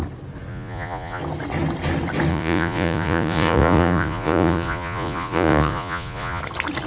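A knife scraping and breaking through the baked wheat-dough seal around a clay handi's lid, then the clay lid prised up off the cooked chicken curry. Irregular scrapes and knocks, the loudest about halfway through, mixed with wet, liquid sounds.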